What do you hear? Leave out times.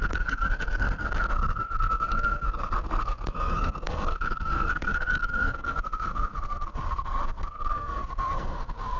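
Kawasaki Z400 parallel-twin being ridden under heavy wind buffeting on the helmet microphone.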